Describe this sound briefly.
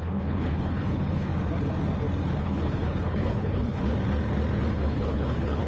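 Turbocharged diesel engine of a John Deere Super Farm pulling tractor running steadily at low speed while the tractor is driven, a loud low drone.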